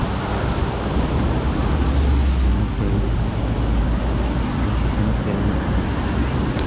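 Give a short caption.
City road traffic: motor vehicles idling and driving past in a steady low rumble.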